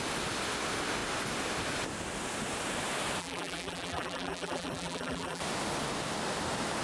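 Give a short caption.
Surf washing onto a beach, with wind buffeting the microphone.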